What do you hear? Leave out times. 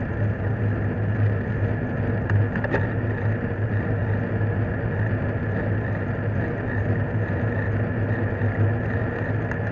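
Steady rumble of wind and road noise on a bicycle-mounted camera's microphone while riding, with a few faint ticks.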